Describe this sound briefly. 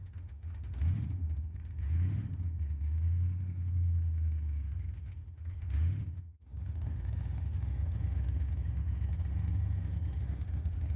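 Custom 1942 Ford pickup's engine revved in a series of short blips.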